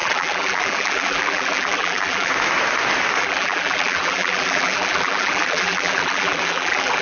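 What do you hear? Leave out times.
A large audience applauding steadily, with a few voices calling out above the clapping.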